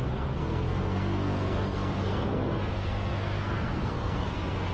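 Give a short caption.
Honda Click 125i scooter's single-cylinder engine running as the scooter gathers speed, with wind rushing over the microphone.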